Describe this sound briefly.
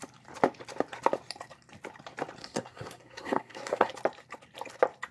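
Dog eating boiled rice and egg from a bowl: quick runs of wet chewing and smacking, broken by short pauses.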